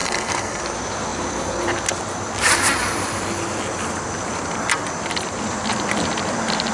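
Outdoor riverside background: a steady hiss with a thin, high, steady whine, faint quick ticks, two sharp clicks, and a short louder burst about two and a half seconds in.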